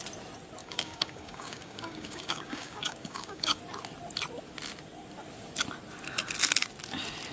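Close-up eating sounds of a roasted beef hoof gnawed by hand: bites and chewing with irregular wet clicks, busiest about six and a half seconds in.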